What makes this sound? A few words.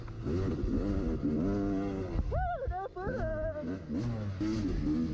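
dirt bike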